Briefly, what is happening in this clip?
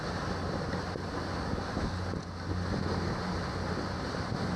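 A motorboat's engine running steadily with wind buffeting the microphone and water rushing past the hull. Three short sharp knocks.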